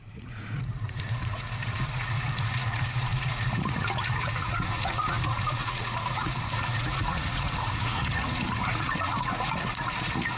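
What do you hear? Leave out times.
Underwater sound picked up through a dive camera's housing: a steady watery hiss with fine crackling.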